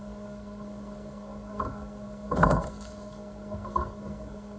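A few soft knocks and clunks from things being handled in an open refrigerator, the loudest about two and a half seconds in, over a steady low hum.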